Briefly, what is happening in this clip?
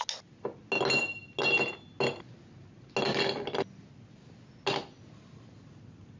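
Ice cubes dropped into a glass tumbler.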